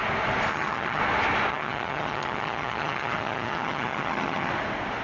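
Twin-engine jet airliner climbing away after takeoff: a steady, distant jet engine noise that eases slightly near the end.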